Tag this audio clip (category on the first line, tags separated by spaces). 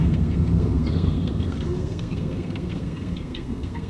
Soundscapes > Nature
alice-holt-forest artistic-intervention data-to-sound Dendrophone field-recording modified-soundscape phenological-recording raspberry-pi weather-data